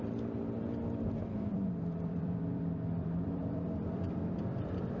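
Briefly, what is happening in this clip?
Ford Focus ST225's turbocharged 2.5-litre five-cylinder engine heard from inside the cabin at track speed, with tyre and wind noise.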